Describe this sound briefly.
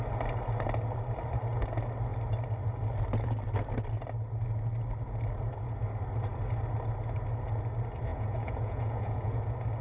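Steady wind buffeting on a handlebar-mounted action camera's microphone over the rumble and vibration of a bicycle rolling along a paved path, with scattered small knocks from bumps in the surface.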